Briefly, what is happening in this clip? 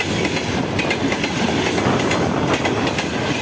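Freight train wagons, pipe-loaded flatcars and gondola cars, rolling past close by: steel wheels clattering over the rail joints in a dense, loud rumble.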